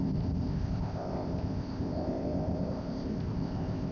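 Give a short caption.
Gusty wind buffeting the microphone in uneven low rumbles, over a steady high chirring of insects.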